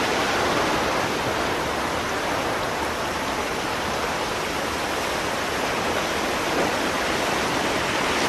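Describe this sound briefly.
Steady rushing outdoor noise with no distinct events.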